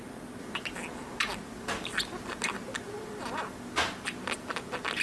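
Budgerigar chattering without words: a run of irregular quick clicks and short chirps.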